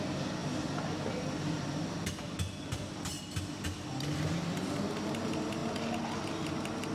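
A quick run of about six sharp knocks, hard object on hard object, over steady background noise, then fast, even ticking starting near the end.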